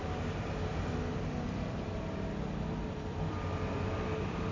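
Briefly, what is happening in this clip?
Caterpillar 320 excavator's diesel engine running steadily under load as it swings a loaded bucket over to a dump truck, with steady whining tones from its working hydraulics.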